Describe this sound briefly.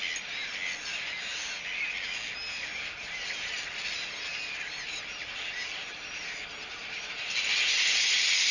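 A large flock of gulls calling at once, a dense chorus of screeching.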